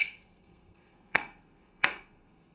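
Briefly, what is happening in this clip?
Small hand-tool clicks from work on a plywood template.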